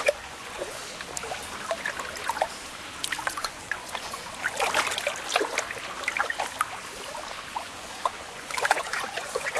I'm working on a new sleep video and this is a mix I created in audacity of an underground lake.